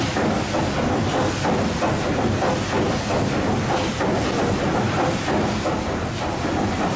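The paddle steamer Waverley's three-cylinder triple-expansion diagonal steam engine running at speed. Its cranks and rods turn with a steady rhythmic beat of knocks over a constant hiss of steam.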